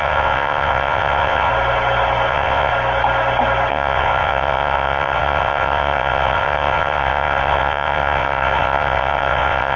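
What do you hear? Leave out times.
Metal lathe running steadily while turning an aluminum part, with the chuck spinning and the tool at the work.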